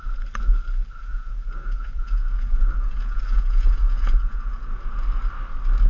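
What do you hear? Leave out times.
Downhill mountain bike ridden fast over a rough dirt trail, heard through a helmet camera: wind rumbling on the microphone, a steady rattling hiss of tyres and bike, and frequent knocks from bumps.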